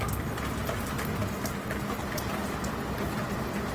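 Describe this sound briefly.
Rain falling steadily: an even hiss dotted with many small raindrop ticks.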